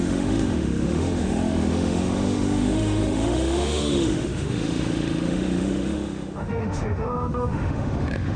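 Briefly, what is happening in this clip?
Off-road motorcycle engine running under way on a dirt trail, heard from the rider's helmet camera.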